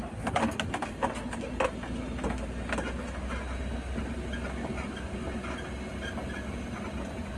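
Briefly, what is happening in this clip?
Vehicle engine running steadily as it climbs a steep dirt road, heard from inside the cab.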